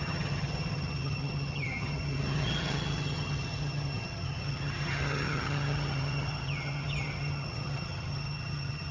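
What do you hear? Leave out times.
Motorcycle engine idling with a low steady rumble.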